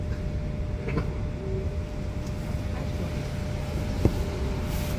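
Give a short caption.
Inside a Frankfurt R-type low-floor tram car.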